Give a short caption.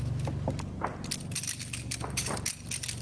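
Many Beretta M9 9 mm pistols firing at once along a firing line.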